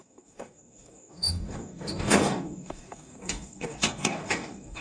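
Metal gate being unlatched and opened: a run of clicks and rattles, a scraping slide about two seconds in, then more clacks of metal on metal.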